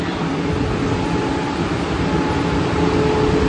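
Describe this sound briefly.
HXD1D electric locomotive running at close range.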